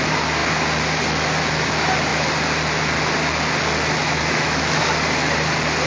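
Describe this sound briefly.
Diesel locomotive's engine running with a steady low hum as the locomotive creeps slowly toward the platform.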